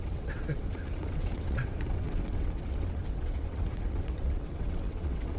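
Suzuki Jimny driving along a dirt track, heard from inside the cab: a steady low rumble of engine and tyres, with a few short knocks and rattles from the rough road surface.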